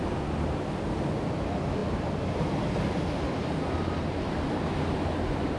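Water rushing steadily around a round river-rapids raft as it floats down the ride's channel.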